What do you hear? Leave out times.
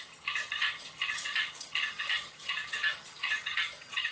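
Movement of a French crystal regulator clock, freshly cleaned and oiled, ticking as it runs.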